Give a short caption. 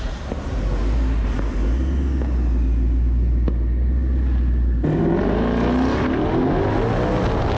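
A Ford Mustang GT's V8 revving hard and running under heavy load, with a deep steady rumble.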